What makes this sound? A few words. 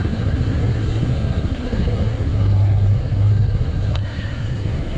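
motorcycle engine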